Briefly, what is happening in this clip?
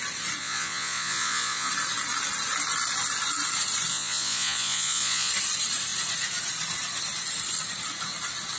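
Battery-powered Plarail toy tram running along plastic track: a steady high motor whine with the rattle of its wheels and gearing, growing louder and softer as it comes and goes.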